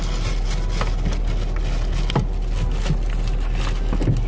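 Steady hiss and low hum inside a parked car, with scattered light clicks, a sharp knock about two and a half seconds in and a few more knocks near the end.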